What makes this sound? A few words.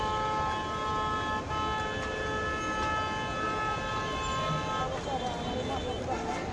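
vehicle horn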